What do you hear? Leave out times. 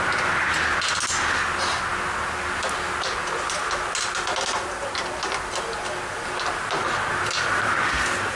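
Irregular small metallic clicks and taps from the tower boom's clamshell bracket and its hardware knocking against the chrome tower tube as it is handled and snugged into position, with a soft rubbing sound swelling a few times in between.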